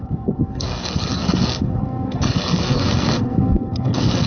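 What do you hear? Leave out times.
Stick-welding arc burning on a thick steel bumper bracket: a steady crackling hiss.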